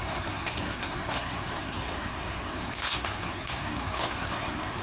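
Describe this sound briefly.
Irregular clicks, taps and crinkles of a plastic DVD case and its wrapping being handled and opened, over a steady low hum.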